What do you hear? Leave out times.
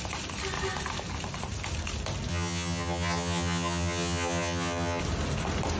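A brush clicking and scraping against a clear plastic tub as goat hair is worked into pink dye.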